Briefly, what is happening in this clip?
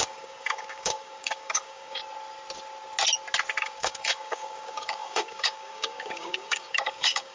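Scattered sharp clicks, knocks and clinks of cookware being handled on a glass-top gas hob as a frying pan and a small steel pot are set down and a burner is lit, over a steady faint hum.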